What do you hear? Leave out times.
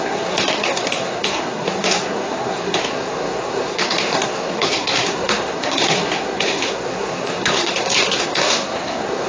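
Typing on a computer keyboard.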